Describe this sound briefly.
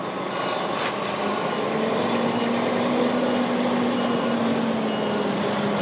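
Diesel engine of a 1998 Ford Aeromax tandem-axle day cab tractor running as the truck drives slowly, its pitch rising and falling with the throttle.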